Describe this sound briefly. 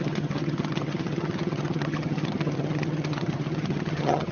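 A motor vehicle's engine running steadily, with an even drone.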